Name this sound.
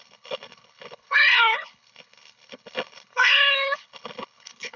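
cat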